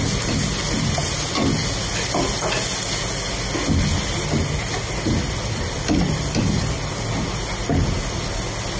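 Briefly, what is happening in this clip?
Sliced shallots sizzling in hot oil in a wok with the flame off, stirred and scraped with a wooden spatula.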